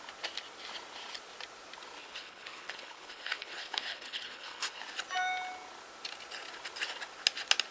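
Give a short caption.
Sheet of origami paper being folded and creased by hand: faint, irregular crinkling and crackling with scattered sharp clicks as the folds are pressed.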